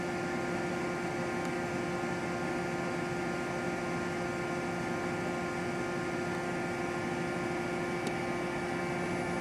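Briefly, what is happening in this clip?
Okuma Multus B400-W multitasking CNC lathe running a program under power: a steady machine hum with several steady whining tones from its spindle and axis drives, unchanging throughout.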